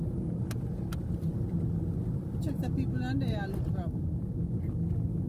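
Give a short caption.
Car engine and road rumble heard from inside a moving car, with indistinct voices.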